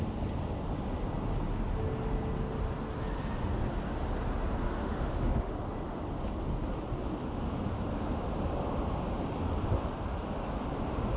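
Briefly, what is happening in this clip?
Steady road traffic noise with wind rushing over the microphone of a camera on a moving bicycle.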